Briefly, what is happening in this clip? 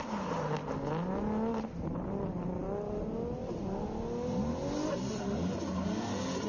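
Drift car engine revving hard, its pitch climbing and dropping over and over as the throttle is worked through the slides, with tyres squealing as the car skids sideways.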